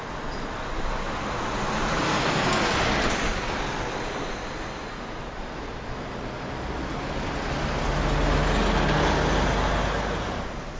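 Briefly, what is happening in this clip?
Road traffic passing close by on a city street.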